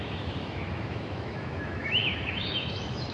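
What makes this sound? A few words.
bird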